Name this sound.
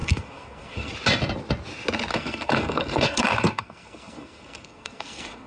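handling noise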